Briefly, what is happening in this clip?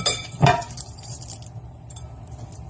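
Hands packing stuffing into a turkey in a roasting pan, with light scattered taps and clinks against the pan.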